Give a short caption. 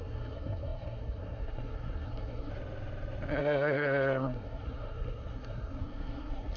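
Honda Transalp motorcycle riding along at a steady pace, its engine and road noise a constant low rumble.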